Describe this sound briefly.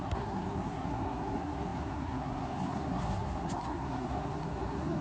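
A steady engine drone with a faint hum, slowly growing louder throughout, from a low-flying aircraft overhead and a car approaching along the road.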